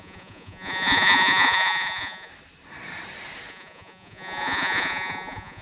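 A woman breathing slowly and audibly while holding a yoga backbend (bow pose): soft long breaths about half a second in and again about four seconds in, with a fainter one between.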